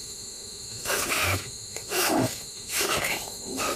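A spatula stirring thick moong dal batter in a wok, giving faint, irregular scraping and squelching strokes about once a second after a quiet first second.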